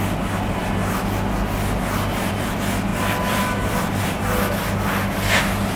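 Whiteboard eraser wiped across a whiteboard in repeated rubbing strokes, with a steady low electrical hum underneath.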